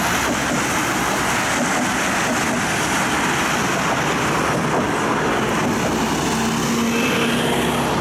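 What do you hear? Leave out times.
Busy road traffic passing close by: a steady rush of tyre and engine noise.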